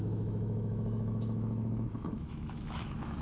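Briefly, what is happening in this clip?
Car engines and exhausts running as several cars pull away across a parking lot.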